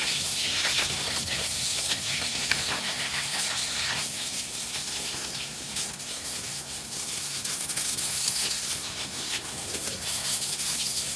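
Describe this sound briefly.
Garden hose spraying water to wash down a wooden chicken coop: a steady hiss and splatter of running water.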